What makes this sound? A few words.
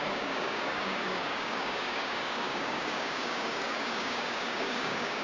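hiss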